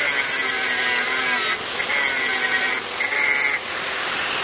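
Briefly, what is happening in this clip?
Angle grinder running with its disc grinding down a TIG weld bead on aluminium, with a steady high whine and many brief dips in level as the disc bites and lifts.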